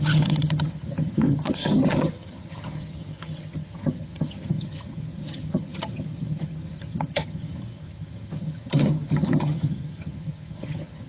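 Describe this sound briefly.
Paddling a Jackson Coosa fishing kayak: the paddle blades dipping and splashing, with irregular knocks and clunks against the kayak.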